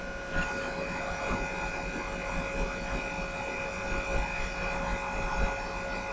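Microphone room tone: a steady low hiss with a faint electrical whine held at a few fixed pitches, and a few soft faint bumps.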